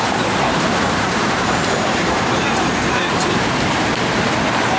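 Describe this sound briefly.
City street ambience: steady traffic noise mixed with the voices of passing pedestrians.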